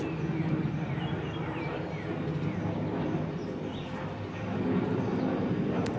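Jet engines of a Boeing C-32 (a military Boeing 757) rumbling steadily as the aircraft passes during a touch-and-go. The noise dips briefly and swells again about four and a half seconds in, with small birds chirping faintly over it.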